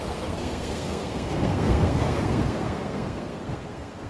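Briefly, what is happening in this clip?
Sea waves surging and breaking against the concrete blocks of a breakwater, with wind buffeting the microphone.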